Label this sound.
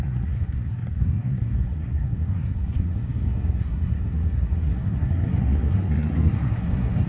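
motorcycle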